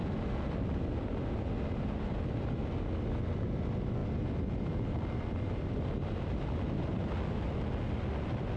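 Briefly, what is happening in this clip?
Yamaha MT-07's parallel-twin engine running at a steady cruise, mixed with wind rushing over the camera microphone. The engine note stays nearly even, with no gear changes or revving.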